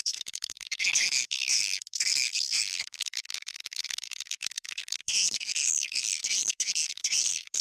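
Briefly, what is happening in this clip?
Swiftlet lure call: a recorded mix of edible-nest swiftlet twittering and chattering, dense, high and continuous.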